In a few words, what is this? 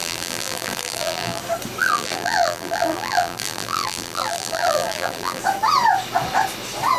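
puppy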